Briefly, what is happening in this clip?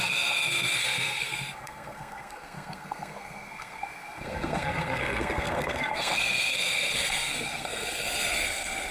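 A scuba diver breathing underwater through a regulator.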